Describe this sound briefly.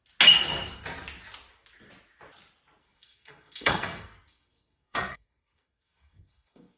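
Wooden wall studs being knocked and pulled loose by hand in a small room: irregular knocks and bangs of wood, with stretches of scraping and rubbing between them.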